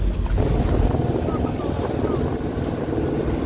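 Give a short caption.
Outdoor ambience that changes at two cuts: a heavy low rumble, like wind on the microphone, with faint voices.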